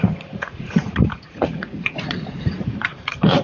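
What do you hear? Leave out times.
Irregular clicks, taps and rustles of a spinning rod and reel being handled close to a chest-mounted microphone.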